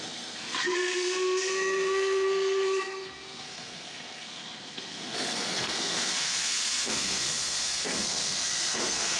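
Steam locomotive whistle giving one steady blast of about two seconds, a chord of several tones. From about five seconds in comes a loud hiss of escaping steam, broken by a few heavy puffs about a second apart as the engine gets under way.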